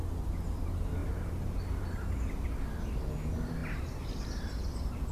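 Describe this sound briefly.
Wild birds calling and chirping, many short scattered calls, over a steady low rumble.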